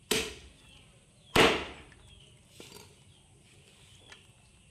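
Meat cleaver chopping goose meat: two loud chops about a second apart, then a few lighter knocks.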